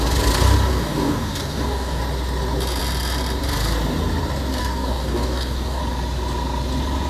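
Engine of a Daewoo G20SC gas-powered forklift running steadily under load while it carries a wooden shed, with a brief louder swell about half a second in.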